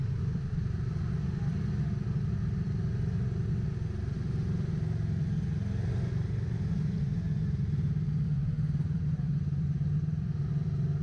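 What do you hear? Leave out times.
Polaris RZR XP 1000 side-by-side's twin-cylinder engine running while driving off-road, its pitch gently rising and falling with the throttle.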